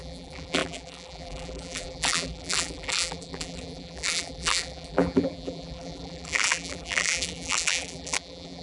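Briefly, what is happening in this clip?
Kitchen knife cutting boneless chicken thigh on a wooden cutting board.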